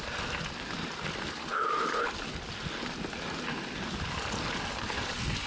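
Mountain bike descending a dirt trail strewn with dry leaves: wind buffeting the helmet camera's microphone over tyre rumble and small knocks from the bike. About two seconds in there is a short squeal.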